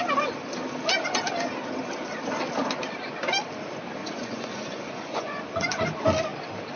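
Short animal calls, each a quick rise and fall in pitch, heard a few times, with scattered light clicks and handling noise.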